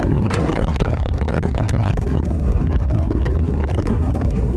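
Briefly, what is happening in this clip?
Wind blowing hard across the microphone: a loud, steady rumble with short crackling gusts.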